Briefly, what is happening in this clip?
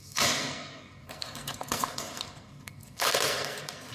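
Kinder Joy egg wrapper torn and crinkled, and its plastic egg shell and capsule clicked open: an irregular run of crackles, rustles and sharp snaps.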